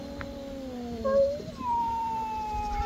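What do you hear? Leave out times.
An angry cat caterwauling.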